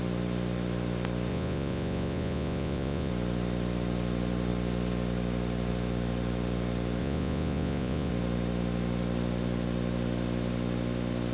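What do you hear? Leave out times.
Steady, unchanging low electrical hum with a buzzing edge, the background noise of a silent home-movie film transfer with no sound from the scene itself.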